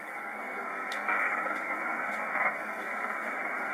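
Icom IC-735 ham receiver in single-sideband mode on the 160-metre band giving out steady static hiss, with no station talking, and a couple of faint clicks.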